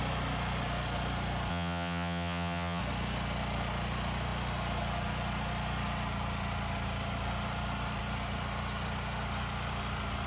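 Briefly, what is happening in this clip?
Iseki mini cultivator's small engine running after being pull-started.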